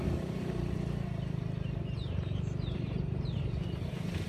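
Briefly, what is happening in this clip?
A flock of domestic fowl calling together, many rapid overlapping honks and quacks.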